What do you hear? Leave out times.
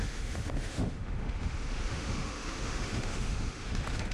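Wind buffeting the microphone during a mountain-bike ride.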